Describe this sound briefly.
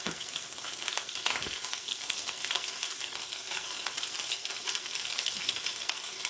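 Duck breasts searing skin side down in a smoking-hot, oiled cast iron griddle skillet: a steady frying sizzle dotted with small pops of spitting fat.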